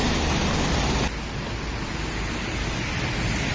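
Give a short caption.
Steady vehicle and traffic noise with a low rumble.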